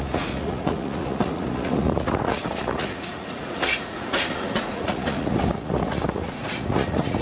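Carriage of the narrow-gauge Talyllyn Railway steam train running, with a continuous rumble and irregular clicks and clacks of the wheels on the track.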